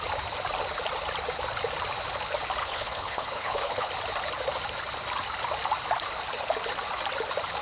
Unnamed Road, Piedralaves, Ávila, España - El fluir del Río Escorial o Garganta de Valdetejo
En un fin de semana de retiro en una finca cercana... fuimos a dar un paseito hasta un afluente del Río Tiétar; el Río Escorial o también llamado Garganta de Valdetejo. No había nadie y pude sentarme en unas rocas en medio del río a grabar. No es muy hondo y se podía escuchar el fluir del agua cristalina... Chicharras... Naturaleza... Agua... y yo :)